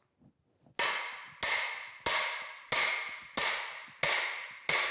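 Hammer blows on a steel shaft used as a drift: seven ringing metallic strikes, evenly spaced about two-thirds of a second apart, starting about a second in. They are driving an old bronze bushing out of a cast-iron machine casting, and the bushing is moving with each blow.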